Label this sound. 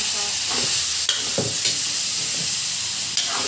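frying noodles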